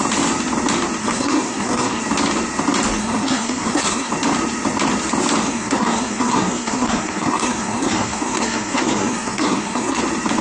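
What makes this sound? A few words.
potter's wheel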